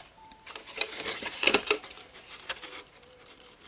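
A cardboard model-kit box and its contents being handled: several sharp clatters and knocks, the loudest right at the start and in a quick cluster about two seconds in.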